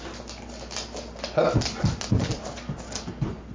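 A Catahoula Leopard Dog scrambling up onto a cloth-covered couch on command, with scuffing and light knocks throughout and a couple of short whines about halfway through.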